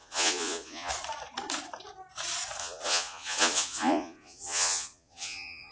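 Paper pattern sheet rustling and crackling as it is handled and flexed, in a string of short bursts.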